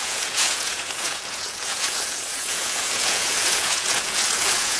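A steady hissing rush of noise, starting abruptly, with a few soft brief swells.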